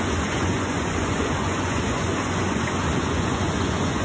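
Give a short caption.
Muddy creek floodwater pouring over a small rock-ledge waterfall in a steady rush.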